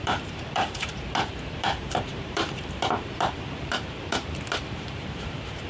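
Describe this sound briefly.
Large knife chopping into a dry bamboo section resting on a rock.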